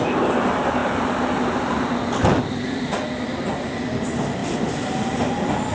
Victoria St, London, Vereinigtes Königreich - London - Victoria Station - subway
At the subway in London Victoria Station - steps, people, trains arriving and leaving - automatic announcement "mind the gap"
soundmap international:
social ambiences, topographic field recordings
England, United Kingdom, 18 March 2022